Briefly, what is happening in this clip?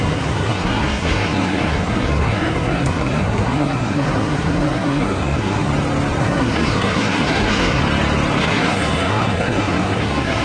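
Steady city street traffic noise.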